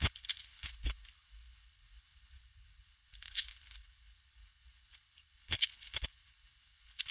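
Dry twigs snapping as side shoots are broken off a thin dry branch by hand: four short, sharp cracks a second or more apart.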